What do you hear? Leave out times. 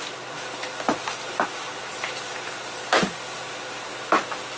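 Four sharp knocks and clacks from a floor mop being pushed and bumped about.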